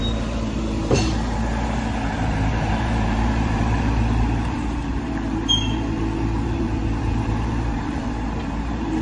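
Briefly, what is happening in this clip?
Diesel engines of compact Bobcat equipment running. First a track loader with an attachment.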